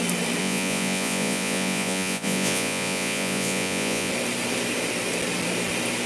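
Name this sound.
blender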